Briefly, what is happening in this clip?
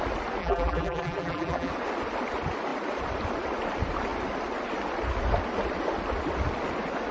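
Steady rushing of a fast-flowing forest stream over a rocky bed.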